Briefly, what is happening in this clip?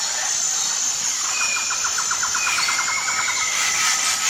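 Tropical forest ambience: a steady, high insect drone.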